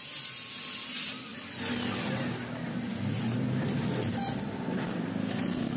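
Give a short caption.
Power tools working steel square tube, heard in several short segments that change abruptly.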